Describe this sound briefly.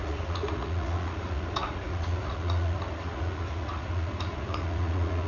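A few faint metallic clicks as a chrome tap handle is pushed and turned onto the brass spindle of a concealed wall valve, over a steady low hum.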